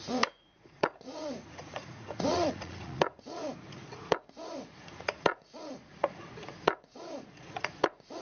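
High-pressure PCP hand pump being stroked steadily, about one stroke a second, pumping air into a small tank. Each stroke gives a sharp knock and then a tone that rises and falls in pitch.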